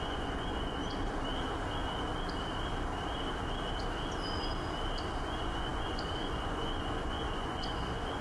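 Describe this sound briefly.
Outdoor evening ambience.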